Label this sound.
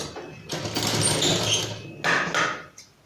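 sewing machine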